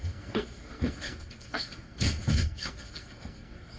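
A handful of irregular knocks and clicks, about five in a few seconds, the loudest a close pair a little past the middle.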